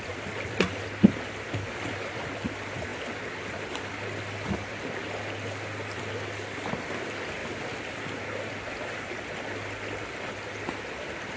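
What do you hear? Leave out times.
Creek water flowing steadily under a footbridge, a soft, even rush.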